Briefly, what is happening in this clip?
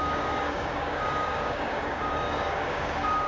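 Combine harvesters and a tractor running steadily at work.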